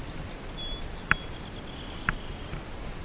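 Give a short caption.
Off-road bicycle riding heard through a helmet-mounted GoPro: a low rumble from rolling over a dirt track and grass field, with scattered clicks and rattles as the bike goes over bumps.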